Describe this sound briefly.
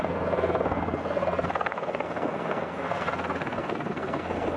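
NH90 naval helicopter's main rotor and twin turbine engines running close by as it hovers low.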